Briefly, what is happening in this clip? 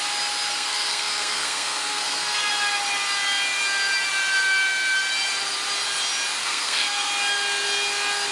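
Handheld electric router running at full speed while cutting a high-density polyethylene board: a steady high motor whine with a rasping cutting noise, the pitch dipping and recovering slightly as the bit bites into the plastic.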